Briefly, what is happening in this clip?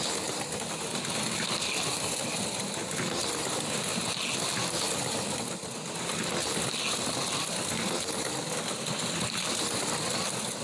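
Four HO-scale slot cars lapping an oval track at about half throttle: the steady buzzing whir of their small electric motors and the rattling clatter of the cars in the slots.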